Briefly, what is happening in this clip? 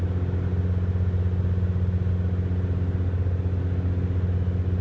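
Jabiru 170 light aircraft's four-cylinder air-cooled engine and propeller droning steadily in cruise, heard inside the cockpit as a loud, even low hum.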